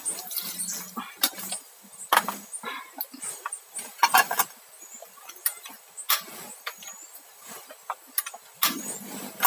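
Metal camping cookpot and portable gas stove being handled: several sharp clinks and knocks spread through, with light rustling between.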